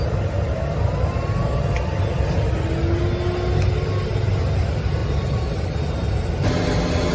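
Aiper robot vacuum cleaner running, a steady motor and suction-fan hum with a few faint sliding tones; the sound shifts abruptly about six and a half seconds in.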